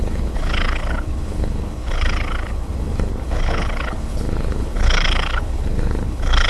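Domestic cat purring: a steady low rumble with a raspy, breathy pulse about every one and a half seconds.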